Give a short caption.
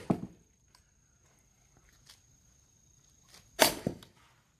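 Sledgehammer blows on the back of a splitting maul wedged in a knotty log.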